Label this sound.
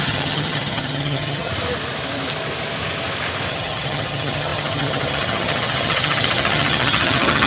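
vehicle engine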